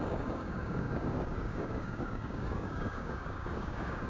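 Wind rushing over the microphone of a Bajaj Pulsar F250 motorcycle on the move, with the engine and road noise running steadily underneath.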